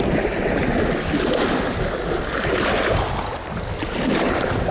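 Wind buffeting the microphone over small waves washing against a rocky shore, swelling and easing, with a few louder surges.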